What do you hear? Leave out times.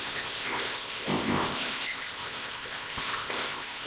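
Resistance spot welder joining steel wire basket joints.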